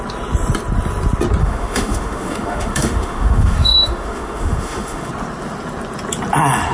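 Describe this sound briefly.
Eating noises from a bowl of spicy instant noodles.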